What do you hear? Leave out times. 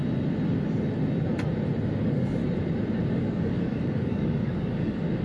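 Cabin noise of an Airbus A320neo's CFM LEAP-1A engines and airflow on final approach: a steady rushing roar with faint engine whine tones.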